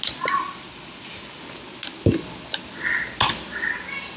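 A handful of faint, widely spaced computer keyboard key clicks, as a few keys are typed in a code editor.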